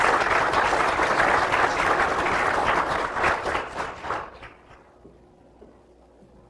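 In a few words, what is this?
applause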